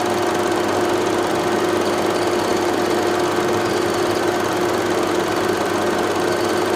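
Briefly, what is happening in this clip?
A steady machine-like hum with an unchanging pitch over a constant hiss.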